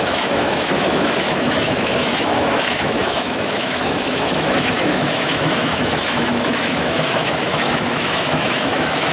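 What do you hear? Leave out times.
Genox shredder's hooked cutter shafts gripping and tearing a car tyre: a loud, steady grinding din broken by frequent sharp cracks.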